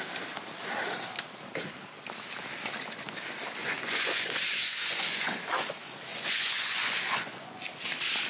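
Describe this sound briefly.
Wood fire crackling in a metal fire bucket.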